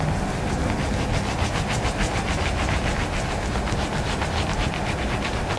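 Shaving brush swishing and scratching through lather on a bearded face, in quick, rhythmic strokes that become more marked about a second in.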